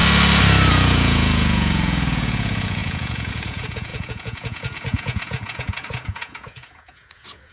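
Generac portable generator engine shut off by remote: it runs steadily, then about half a second in cuts out and coasts down, its beat slowing and fading over several seconds until it stops about six and a half seconds in.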